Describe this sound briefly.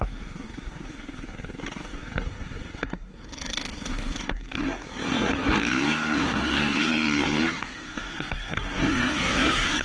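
Kawasaki KX450F's four-stroke single-cylinder engine at racing pace. It revs up hard and drops off again and again as the throttle is opened and chopped through the gears, with sharp knocks and rattles scattered through.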